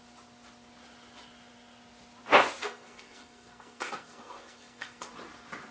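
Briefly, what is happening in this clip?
Scattered knocks and clatters of objects being handled in a workshop.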